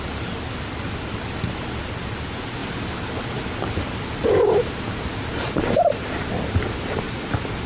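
Domestic cat purring steadily close by, with two brief louder sounds about four and a half and five and a half seconds in.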